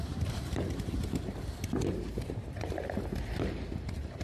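Small fireworks popping and crackling: irregular sharp pops, a few louder cracks scattered through, with no big bang.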